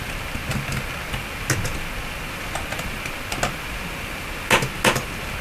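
Typing on a computer keyboard: faint, irregular keystrokes, with two louder key strikes about four and a half seconds in.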